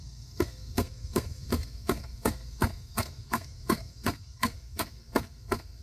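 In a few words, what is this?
hammering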